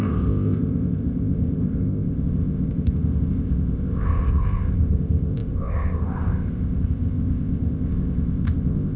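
A steady low mechanical hum, with a couple of faint clicks as needle-nose pliers press a wire's spade terminal onto an air-conditioner capacitor.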